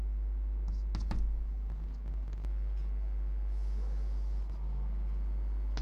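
A steady low hum, with a few sharp taps of chalk on a chalkboard as dashed lines are drawn. The loudest tap comes about a second in, another comes near the end, and a short chalk scrape comes midway.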